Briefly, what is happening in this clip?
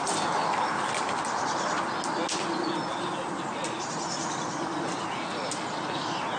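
Chickens foraging on a pile of dry fallen leaves, heard faintly: soft rustling with a few sharp clicks.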